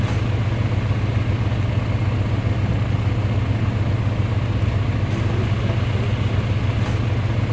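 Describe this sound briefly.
A motor running steadily at constant speed: a loud, even low hum that does not change.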